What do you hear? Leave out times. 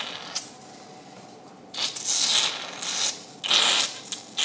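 Surgical suction tip aspirating blood from a dog's nasal cavity during a dorsal rhinotomy, slurping and hissing in irregular bursts as the tip takes in blood and air.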